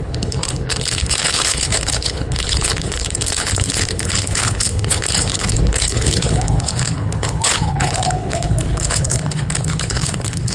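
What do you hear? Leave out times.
Crinkling of a plastic candy packet being squeezed and worked open to get gummy sharks out: a dense, irregular run of sharp crackles.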